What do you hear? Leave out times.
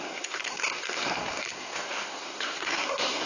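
Irregular knocks, clicks and rustles from a handheld camera being carried along while walking, mixed with footsteps.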